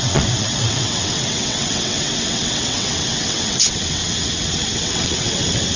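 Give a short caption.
Steady, high-pitched insect drone over a low rumble.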